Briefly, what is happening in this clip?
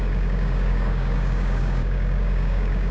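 Heavy vehicle's engine running steadily under a rough, gritty noise.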